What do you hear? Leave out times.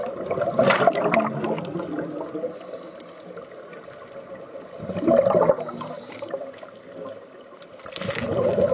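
Scuba diver's regulator breathing heard underwater.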